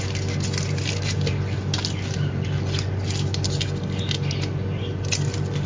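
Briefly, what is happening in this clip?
Foil wrappers of Kiri cream cheese portions being peeled open, crinkling and clicking in short irregular bursts as the cheese is dropped into a plastic blender jar. A steady low hum runs underneath.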